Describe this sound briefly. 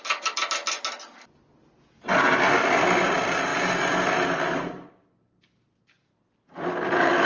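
Steel parts and hand tools knocking and clanking as a chassis is bolted to a rotisserie.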